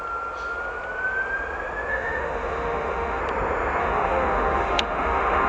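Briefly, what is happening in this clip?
Twin-engine jet airliner's engines spooling up to takeoff power.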